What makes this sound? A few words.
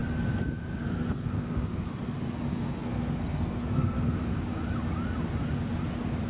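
traffic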